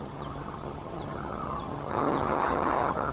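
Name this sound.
rustling leaves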